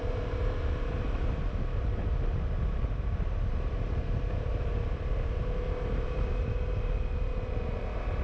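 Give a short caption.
Motorcycle engine running at a steady cruising pitch while riding, under a heavy, constant rumble of wind on the microphone.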